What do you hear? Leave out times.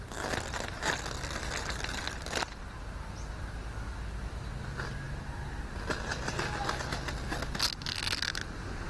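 Coconut palm leaflets rustling and scraping in irregular bursts as they are split and stripped by hand, over a steady low rumble.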